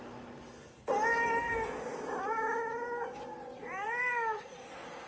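A cat meowing: three drawn-out calls of about a second each, the last rising and then falling in pitch.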